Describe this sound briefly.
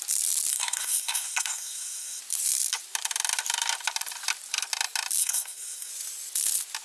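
Aerosol spray can of varnish being shaken, its mixing ball rattling in several bursts of quick clicks.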